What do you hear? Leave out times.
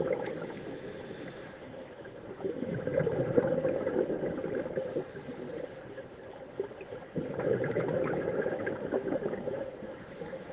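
Scuba diver's regulator breathing heard underwater.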